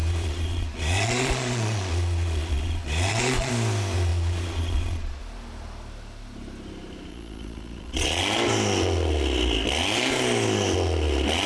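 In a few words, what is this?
car exhaust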